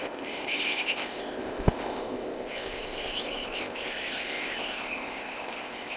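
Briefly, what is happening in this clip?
Shallow rocky river running over boulders, a steady rush of water.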